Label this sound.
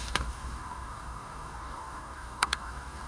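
car engine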